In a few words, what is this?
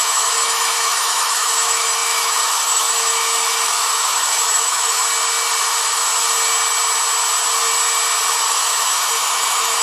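CNC router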